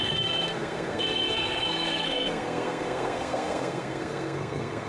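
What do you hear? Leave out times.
Motorcycle engine running on a rough climbing road, over steady road and wind noise.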